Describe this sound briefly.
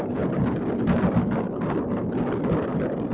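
Many fireworks going off at once across a city at a distance, their bangs and crackles overlapping into one continuous din with no breaks.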